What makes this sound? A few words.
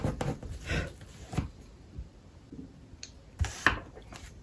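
coloured pencil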